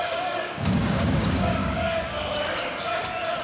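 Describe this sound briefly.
Basketball game in a large hall: a ball bouncing on the hardwood court and short sneaker squeaks. Under them are crowd voices.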